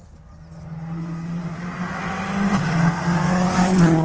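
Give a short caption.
Rally cars passing one after another at full speed, four in all. Each car's engine revs hard, its note climbing as it comes closer, and is loudest as it passes, with a sharp crack at that moment.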